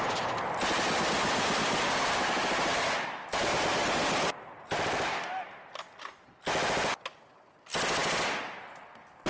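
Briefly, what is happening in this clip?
Belt-fed machine gun firing automatic bursts, about a dozen of them, some long and some short, with the sound of each burst trailing off in the gaps between.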